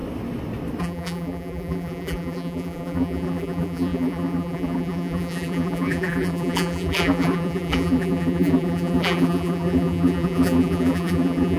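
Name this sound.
traffic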